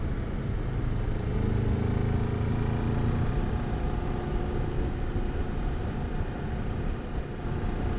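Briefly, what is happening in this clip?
2017 Kawasaki Ninja 400's parallel-twin engine running while the bike is ridden, its note shifting in pitch, over a steady rush of wind and road noise.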